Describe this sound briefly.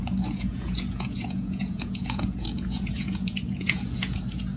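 A cat licking puree from a squeezed Churu treat tube.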